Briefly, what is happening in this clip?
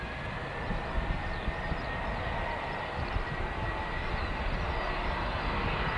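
Jet engines of a Jetstar Airbus A320 rolling down the runway.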